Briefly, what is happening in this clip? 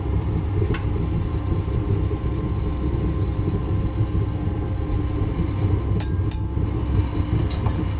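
Gas burners, the furnace and the torch heating the casting die, running with a steady low rushing noise.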